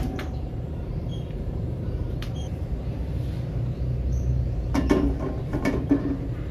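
Voices in the background for about a second and a half past the middle, over a low steady hum, with a sharp knock near the start.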